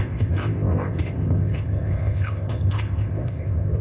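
Close mouth sounds of someone chewing pizza: scattered short wet clicks and smacks of lips and tongue, over a steady low hum.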